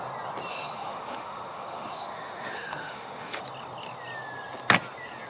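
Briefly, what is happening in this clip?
Birds calling through a steady outdoor hush, with repeated short falling whistles and higher chirps.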